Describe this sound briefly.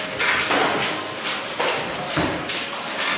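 Boxing sparring: gloved punches landing on gloves and padded headgear, an irregular run of thuds coming in quick flurries.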